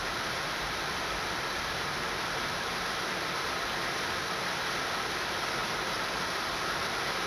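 Steady rain falling, an even hiss with no thunder or other sudden sounds.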